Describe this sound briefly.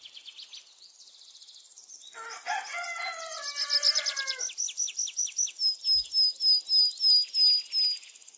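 Birds chirping and trilling.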